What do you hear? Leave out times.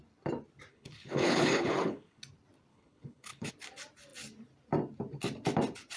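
Small kitchen knife slicing through a raw onion held in the hand, crisp cutting and scraping strokes.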